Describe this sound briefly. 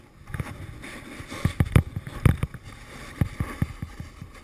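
Snowboard base and edges scraping over firm spring snow in a steady hiss, with wind buffeting the microphone.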